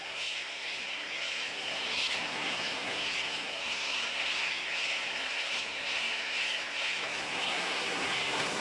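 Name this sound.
ambient noise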